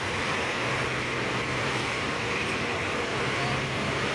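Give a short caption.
A car driving along a city road, heard from inside: steady engine drone and tyre-and-road noise with a low hum, with no distinct events.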